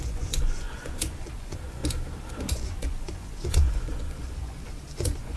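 Light, irregular metallic clicks of a gem-tip lock pick probing, lifting and rotating the chisel-tipped pins inside a four-pin Medeco core of a hardened-steel Cobra puck lock, held under light tension by a turning tool.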